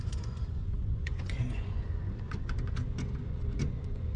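Scattered small clicks and taps from handling a voltage tester and its probes at a breaker panel, over a steady low rumble.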